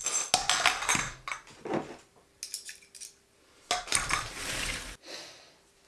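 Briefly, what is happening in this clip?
Clinks, knocks and clatters of glass jars, scissors and other small craft tools being picked up and set down on a cutting mat, in several separate bursts.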